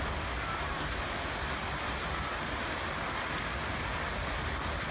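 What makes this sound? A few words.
background noise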